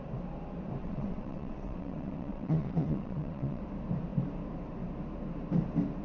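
A 323-series electric commuter train running, heard from inside its rear cab: a steady rumble, with two quick pairs of clacks as the wheels cross rail joints, about halfway through and near the end.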